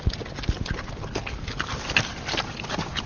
Pigs in mud eating
chewing, field-recording, munching, pigs